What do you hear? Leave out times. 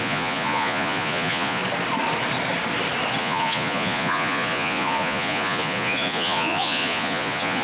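Steady rush of a shallow rocky stream, with short faint animal calls and high chirps scattered through it and a few light clicks.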